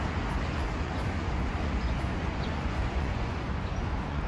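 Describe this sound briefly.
Steady city road traffic noise, a low even rush of passing vehicles.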